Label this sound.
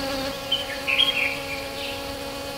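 bee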